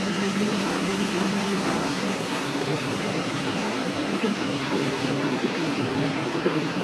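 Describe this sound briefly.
Waterbus engine running steadily as the boat cruises, a low drone under the rushing wash of water and wind.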